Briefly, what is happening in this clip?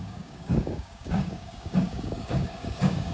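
GWR 42xx-class 2-8-0 tank locomotive No. 4270 pulling away from a stand: steam exhaust chuffs over a steady hiss of steam.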